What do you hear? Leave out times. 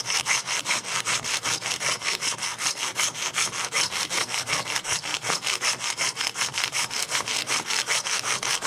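Jeweller's piercing saw with a very fine blade cutting out a clock wheel blank by hand, in rapid, steady strokes.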